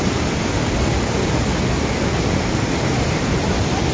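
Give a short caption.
Steady, even rush of water from the Reichenbach Falls, heard close up.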